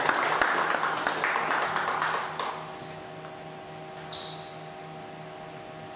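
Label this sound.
applause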